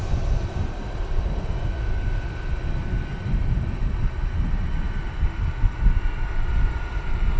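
Boeing 747-400 freighter's four turbofan engines running at low taxi power as the jet turns on the runway: a steady low rumble with a faint whine that drifts slightly lower in pitch.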